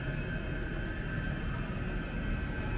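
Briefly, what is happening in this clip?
A vehicle's steady low rumble with a steady high whine above it, slowly growing louder.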